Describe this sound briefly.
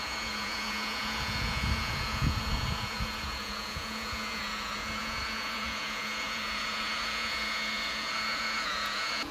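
Huina remote-control toy excavator's electric motors and gears whining.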